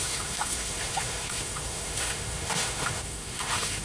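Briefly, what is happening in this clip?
Water trickling, dripping and splashing as a person steps and moves about in a shallow stone-lined pond.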